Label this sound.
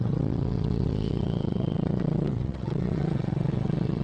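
motorcycle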